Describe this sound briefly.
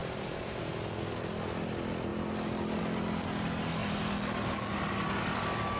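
Airbus A330 twin jet engines running at high power as the airliner rolls down the runway: a steady, heavy noise with a whine that slowly rises in pitch.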